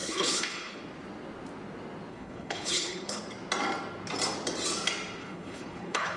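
Metal spoon scraping and clinking against a steel cooking pot and a steel bowl as cooked vermicelli is scooped out and served: a run of irregular sharp clinks and short scrapes.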